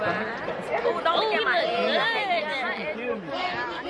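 Speech only: several voices talking over one another in close, overlapping chatter.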